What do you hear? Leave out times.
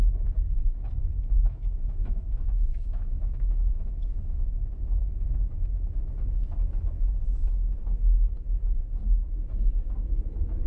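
A car driving on an unsealed dirt road: steady low rumble of the tyres and engine, with scattered small clicks and knocks.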